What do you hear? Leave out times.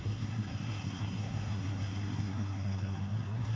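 Cammed 5.7 HEMI V8 in a RAM 1500 running through a freshly fitted Karnage custom exhaust, a steady, loud low rumble as the truck rolls slowly.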